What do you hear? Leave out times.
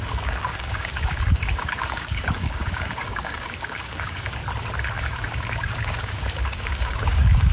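A small stream trickling and running steadily. Low gusts of wind hit the microphone a few times.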